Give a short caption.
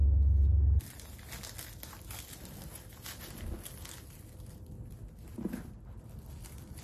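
Dry white fir cones being crumbled apart by hand, their papery scales crackling and crinkling as they break off to free the seeds.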